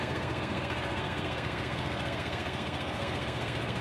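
Engine of a small wooden tourist boat running steadily while under way on the lake, with a fast, even pulse.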